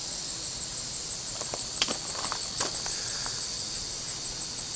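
Steady, high-pitched insect chorus with a fast, regular pulse, and a few faint clicks about one and a half and two and a half seconds in.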